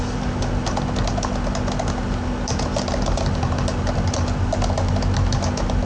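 Typing on a computer keyboard: a run of quick, irregular key clicks over a faint steady hum.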